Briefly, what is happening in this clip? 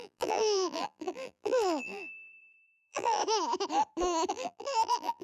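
A baby laughing and babbling in short bursts, the pitch swooping up and down.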